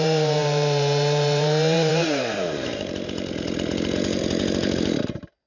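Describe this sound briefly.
Stihl MS 271 Farm Boss 50cc two-stroke chainsaw coming on suddenly and revving up and down a few times.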